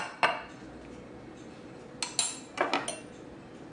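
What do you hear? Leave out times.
Metal spoon clinking and knocking against a glass mixing bowl as scooped avocado is knocked off into it, in two quick clusters of ringing clinks; a few lighter knocks follow after a pause.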